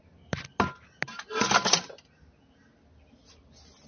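Scrap aluminum pieces clanking in a metal tub: three sharp knocks, then a longer metallic clatter about one and a half seconds in.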